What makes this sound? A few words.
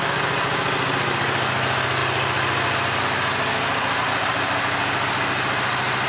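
motorcycle engine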